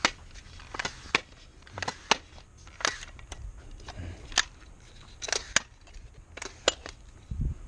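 Aluminium telescoping ladder being extended by hand, its sections sliding out and snapping into place with repeated sharp metallic clicks and clacks at irregular intervals.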